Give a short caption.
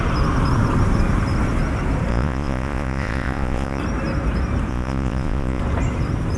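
Outdoor ambience during a walk.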